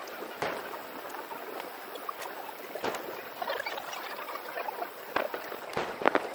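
Fireworks display heard in fast-forward: firework reports cut down to short, sharp cracks over a dense, high-pitched crackling background. A few cracks stand out, the loudest cluster about six seconds in.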